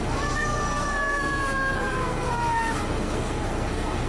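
Cabin noise inside a 2002 MCI D4000 coach with its Detroit Diesel Series 60 engine running as the bus creeps forward. A high two-note whine rises sharply about a quarter second in, then slowly sinks in pitch and fades out about three seconds in.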